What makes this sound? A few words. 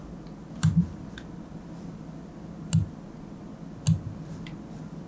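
computer mouse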